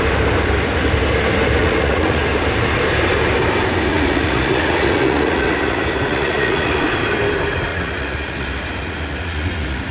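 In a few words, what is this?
train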